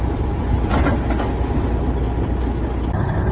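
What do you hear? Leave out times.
Heavy truck and log-loader engines running steadily while pine logs are loaded onto a log trailer.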